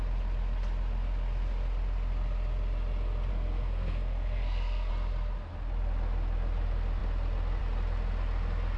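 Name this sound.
truck engine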